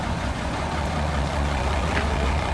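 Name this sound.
truck engine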